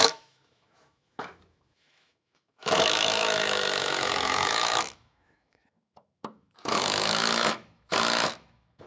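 Cordless power driver running in four bursts, a short one, then one steady run of about two seconds, then two short ones, as it drives screws through a wooden brace into a roof truss.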